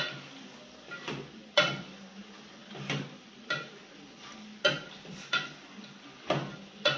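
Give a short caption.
A metal spoon stirring chicken pieces in an aluminium cooking pot.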